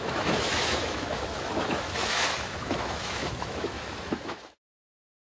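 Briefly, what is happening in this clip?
Water splashing and churning in repeated surges as the Greyshark autonomous underwater vehicle thrashes at the surface while diving.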